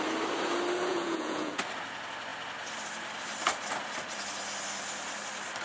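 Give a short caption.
Garbage trucks' diesel engines running loud while their hydraulic lift arms raise and tip wheeled carts into the hopper.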